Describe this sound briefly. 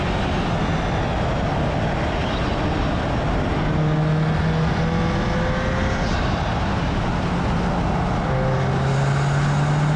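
Audi S3 (8Y) turbocharged 2.0-litre four-cylinder accelerating hard and shifting up, its note climbing and dropping several times, over heavy tyre and wind noise picked up by a camera mounted low on the car.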